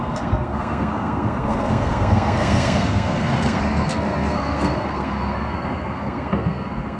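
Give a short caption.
A road vehicle passing by.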